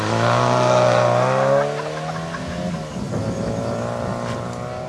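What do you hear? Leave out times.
Rally car engines at full throttle, with the engine note climbing through the gears and dropping back at each upshift. A first car accelerates away.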